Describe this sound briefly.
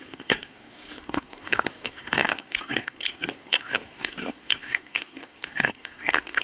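Close-miked crunching and chewing of a bar of black slate pencil.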